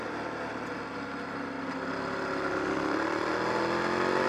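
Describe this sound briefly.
Ducati 1098's L-twin engine at speed, heard onboard.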